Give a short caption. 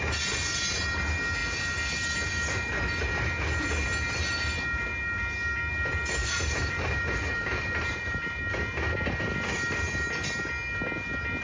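Freight train of covered hopper and tank cars rolling past at a grade crossing: a steady low rumble of wheels on the rails.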